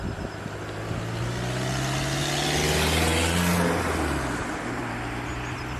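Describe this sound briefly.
A car drives past on the road.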